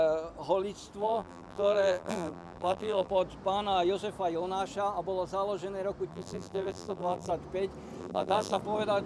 Unedited recording of a talk about local neighbourhood.